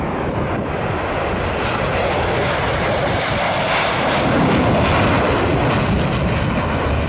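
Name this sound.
jet aircraft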